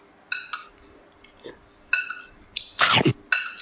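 Metal spoon clinking against a small ceramic bowl in short pairs, with a loud slurp from the spoon of star apple and milk about three seconds in.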